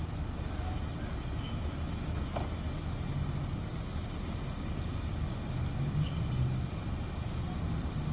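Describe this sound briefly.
A motor vehicle engine idling with a steady hum.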